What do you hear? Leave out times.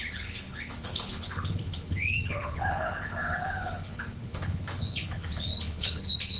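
White-rumped shama calling: scattered chirps, sharp clicks and short whistled notes.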